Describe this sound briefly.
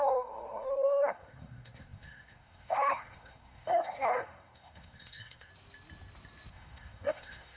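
A beagle bays on a rabbit's trail.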